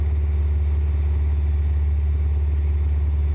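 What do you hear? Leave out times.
Cessna 172's piston engine and propeller in cruise, heard inside the cabin as a loud, steady low drone.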